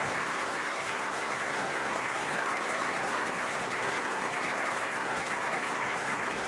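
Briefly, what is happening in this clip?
Audience applauding.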